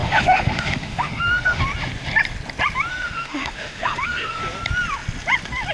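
Sled dogs whining and yipping: a string of high, arching whines, some held for about a second, with short yips between them.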